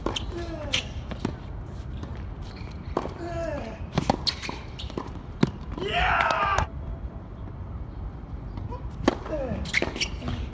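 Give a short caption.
Tennis rally.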